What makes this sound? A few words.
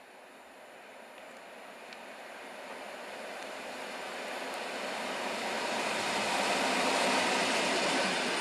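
train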